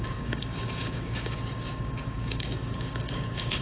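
Cardboard baseball cards being flipped through by hand: a run of sharp little clicks and snaps in the second half, the loudest pair near the end, over a faint low hum.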